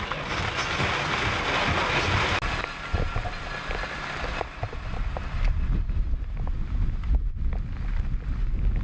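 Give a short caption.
Heavy storm rain pouring down with wind noise.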